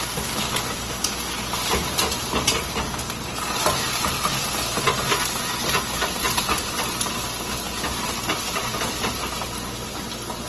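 Food sizzling as it fries in a pan, with scattered light clicks and scrapes of metal utensils stirring and turning it.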